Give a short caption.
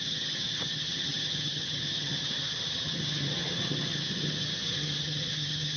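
Insect chorus droning steadily at one high pitch, unbroken throughout.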